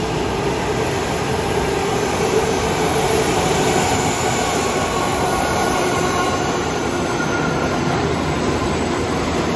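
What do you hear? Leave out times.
Tokyo Metro Tozai Line subway train running into an underground station and braking to a stop: a steady rumble of wheels and motors.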